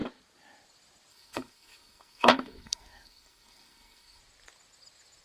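Thin wooden shingles clacking against each other and the wooden jig as they are handled and set down: a quick double clack, a light tap, then one loud clack near the middle and a faint click after it.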